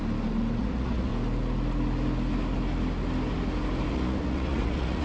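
Motorboat engine running steadily under way, a low, even drone, with water rushing along the hull.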